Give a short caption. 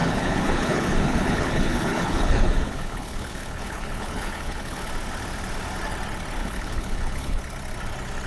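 Game-drive vehicle's engine running, heard from on board.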